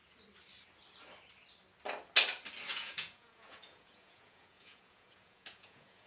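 Farrier's metal tools clinking and scraping, one burst of several sharp strokes lasting about a second, starting about two seconds in.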